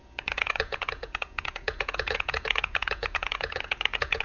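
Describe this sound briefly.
Fast, continuous typing on an Alpine65 custom mechanical keyboard with lubed Neapolitan tactile switches in a brass plate and PBT keycaps.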